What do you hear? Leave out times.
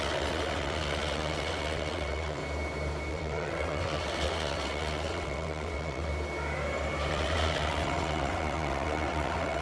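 Concrete sheet pile being driven: the piling rig's diesel engine and hammer run steadily under load.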